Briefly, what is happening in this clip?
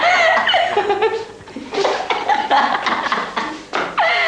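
A person laughing hard in several long fits.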